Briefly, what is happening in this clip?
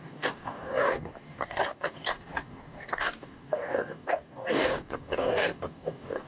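Close-up eating sounds: biting and chewing sauce-glazed grilled food pulled off bamboo skewers. Many quick wet mouth clicks and smacks run through it, with brief softer chewing patches in between.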